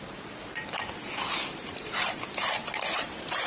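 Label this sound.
light bulb socket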